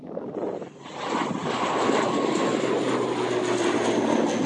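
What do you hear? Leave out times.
ATR 72-600's twin turboprop engines at takeoff power as the airliner climbs out past the listener.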